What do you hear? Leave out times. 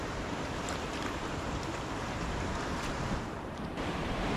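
White-water rapids rushing steadily, with wind buffeting the microphone.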